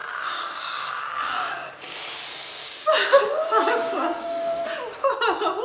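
Gasps and cries of shock from people pulling frozen, wet T-shirts on against bare skin. A held, strained cry gives way about one and a half seconds in to a sharp hissing intake of breath, followed by long, wavering wails.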